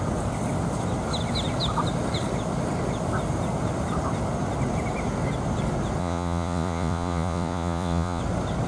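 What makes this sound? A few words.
duckling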